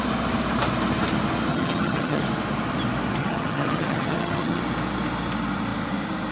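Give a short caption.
JCB backhoe loader's diesel engine running as the machine pushes and levels loose soil with its front bucket.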